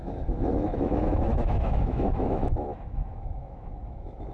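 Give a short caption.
Dirt bike engine running under way, revving up and easing off several times in rising and falling sweeps, over a heavy low wind rumble on the microphone.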